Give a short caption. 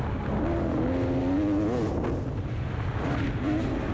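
Single-cylinder two-stroke engine of a 2017 KTM 250 XC-W dirt bike revving up and down over and over as it is ridden hard, with short knocks from the bike over bumps.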